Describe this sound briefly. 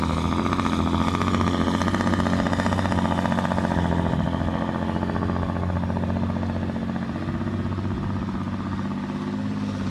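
John Deere 8530 tractor's six-cylinder diesel engine running hard under full load while pulling a weight sled.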